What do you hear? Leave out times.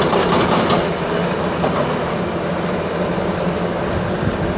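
Volvo EC380DL excavator's hydraulic breaker hammering rock in rapid, evenly spaced blows, in three bursts.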